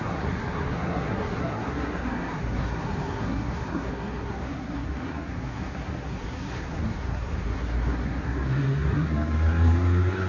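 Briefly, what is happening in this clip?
Traffic on a busy city avenue: a steady wash of passing cars.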